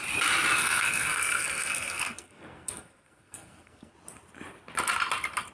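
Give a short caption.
Plastic toy JCB backhoe loader pushed along a tiled floor.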